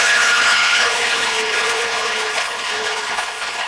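Rally car engine at high revs under full throttle, heard from inside the cabin. About a second in, the driver lifts off, and the note drops in level and slowly sinks in pitch as the car brakes and shifts down for a tight hairpin.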